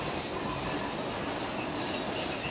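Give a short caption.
Freight train of enclosed autorack cars rolling past close by: a steady loud noise of steel wheels on rail, with thin high wheel squeals coming and going.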